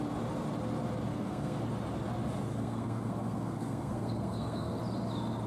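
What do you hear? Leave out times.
Keihan 2200-series electric train pulling slowly out of the station, with a steady low hum from its motors and wheels.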